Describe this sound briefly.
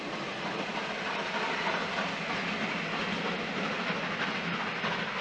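Steam locomotive and its train of coaches passing close by, with steady wheel and train noise.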